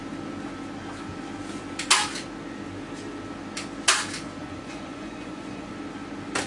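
Three short strokes of oil paint laid onto a stretched canvas, each a brief loud swish a fraction of a second long, about two seconds apart. A steady low hum runs underneath.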